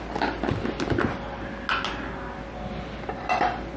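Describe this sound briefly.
Light kitchen clatter: a scattering of short clinks and knocks as empty metal food cans, a spoon and a spice jar are moved about on a countertop.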